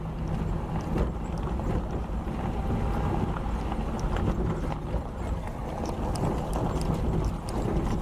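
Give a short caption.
4x4 vehicle driving along a rough dirt trail: steady low engine and tyre rumble with frequent knocking and rattling from the bouncing body and suspension.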